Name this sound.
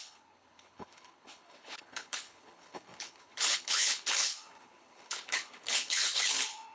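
power driver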